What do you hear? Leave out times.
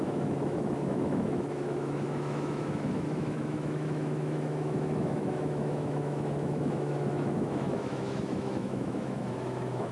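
Motorboat engine running steadily at speed, with wind buffeting the microphone and water rushing past the hull.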